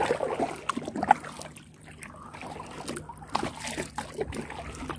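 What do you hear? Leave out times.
Kayak paddle strokes: the blades dipping and pulling through calm shallow water.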